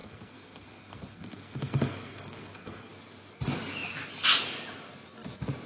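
Computer keyboard typing and mouse clicks: light, scattered key taps, with a few louder clicks around three and a half to four and a half seconds in.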